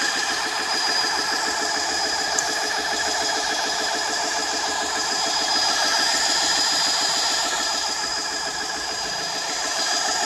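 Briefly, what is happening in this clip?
GX-E-CS2 portable electric high-pressure air compressor running steadily as it pumps air into a .177 pre-charged pneumatic air rifle.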